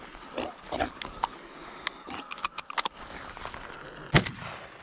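Single rifle shot about four seconds in, the loudest sound, with a short echo after it. Before it come short clicks and snaps, with animal grunting.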